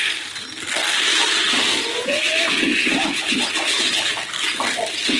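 Ground grain feed pouring in a steady stream onto a red plastic poultry feeder pan, making a dry, continuous hiss.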